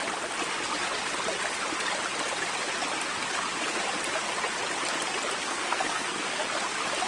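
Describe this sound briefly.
Small shallow creek running over a rocky bed, a steady, even rush of water.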